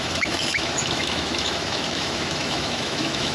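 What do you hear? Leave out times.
Steady outdoor background noise with a few short, sharp chirps from small birds scattered through it.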